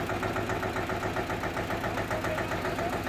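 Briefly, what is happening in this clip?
22 HP Eicher diesel engine of a portable hydraulic borewell drilling rig running steadily, with an even rhythmic pulse.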